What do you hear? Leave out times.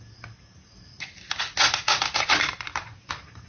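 Velcro on plastic toy fruits ripping apart as each fruit is split into halves.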